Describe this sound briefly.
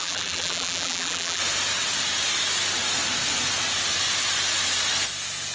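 Pressure-washer lance spraying water onto a car's paintwork: a loud, steady hiss over a steady low hum.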